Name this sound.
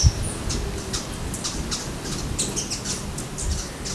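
bird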